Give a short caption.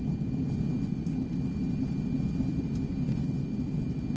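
Steady cabin noise inside an Airbus A340-600 in flight: a deep, even rumble from the airflow and its four Rolls-Royce Trent 500 engines.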